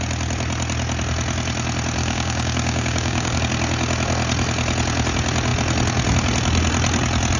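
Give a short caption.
Continental A65 air-cooled flat-four aircraft engine of an Aeronca L-3B Grasshopper idling with its propeller turning, on its first run-up after restoration.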